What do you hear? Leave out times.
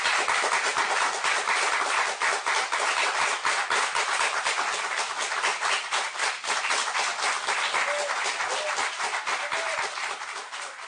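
Theatre audience applauding.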